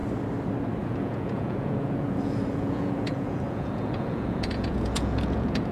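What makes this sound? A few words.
crow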